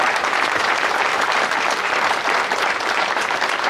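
A crowd applauding: many people clapping steadily.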